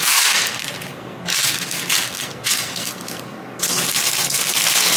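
Wax paper pulled off its roll, torn and laid on a metal baking sheet, with short separate rustles in the first three seconds. From about four seconds in comes continuous crinkling of paper and aluminium foil as the foil cover on a bowl is handled.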